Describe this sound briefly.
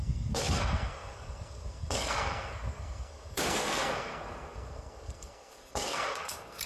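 Rifle shots at an outdoor shooting range: a dozen or so separate shots spread over the half minute, each trailing off in an echo.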